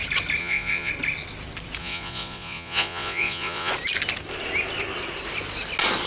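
Small birds chirping and twittering over a soft outdoor background, with a quick run of repeated chirps at the start and scattered single chirps after. About five and a half seconds in comes one sharp, loud click.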